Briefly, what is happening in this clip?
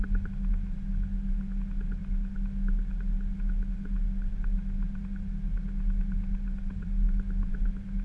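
Steady low rumble and hum inside an Airbus A320 cockpit, its engines running at low power with no spool-up.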